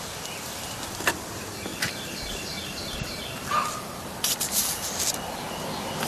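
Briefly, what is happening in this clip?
Birds chirping in repeated quick series of short high notes over steady outdoor background noise.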